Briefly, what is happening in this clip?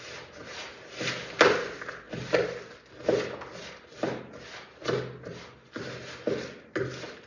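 A spoon stirring a stiff mix of oats, peanuts, M&Ms and raisins coated in melted peanut butter in a plastic mixing bowl.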